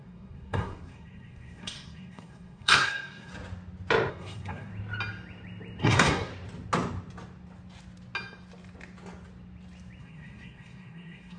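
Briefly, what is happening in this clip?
Aluminum car ramps being handled and set down on a concrete garage floor at a lift's runways: a series of separate metallic clanks and thunks.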